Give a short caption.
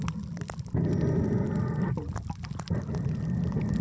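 Muffled underwater sound heard through a submerged camera.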